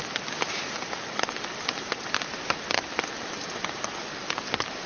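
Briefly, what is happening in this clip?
Steady rain falling on the tent, with many separate heavier drops tapping sharply at irregular moments.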